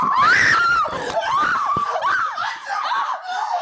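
A person's very high-pitched shrieks, one after another, each rising and falling in pitch.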